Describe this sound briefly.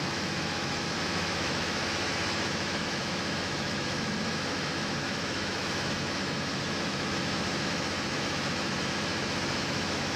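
A ferryboat's engine running steadily underway, a deep even drone with water rushing and churning in the wake.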